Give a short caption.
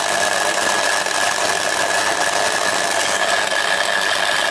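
Homemade argon ion drive running on 1 kilowatt of high-voltage DC: a loud, steady electrical buzz and hiss from the discharge and its power supply, with a constant high whine.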